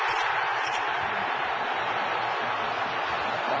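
Football stadium crowd cheering a goal for the home side: a loud, steady wash of many voices.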